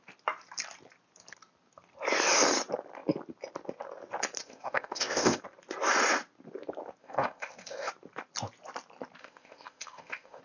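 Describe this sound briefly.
Close-miked chewing of creamy wide-noodle pasta with shrimp: quick wet mouth clicks and smacks throughout.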